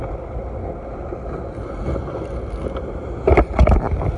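Steady low rumble of wind and water around a small boat, then a quick run of sharp knocks about three and a half seconds in.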